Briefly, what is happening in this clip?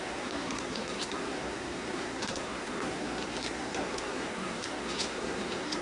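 Irregular faint clicks, taps and scratches of fingers handling small paper boxes and clay pieces, over a steady hiss.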